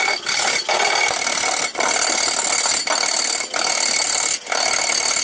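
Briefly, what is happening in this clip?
Long-handled turning tool cutting into a large red wood log spinning on a lathe.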